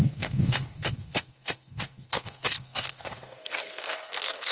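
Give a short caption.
A long series of sharp clicks and taps.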